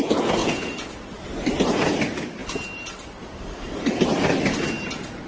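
Train running on rails: rushing wheel and track noise that swells and fades three times, each swell with a brief high squeal, dying away near the end.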